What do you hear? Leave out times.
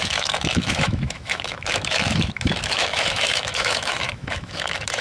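Snails in their shells being mixed by hand in a metal cooking pot: a dense, continuous clatter of shells knocking against each other and the pot.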